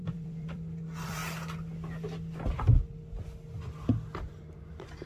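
A faint steady hum, a brief rustle, then a single loud thump about halfway through, like something being shut. A few lighter knocks and handling noises follow.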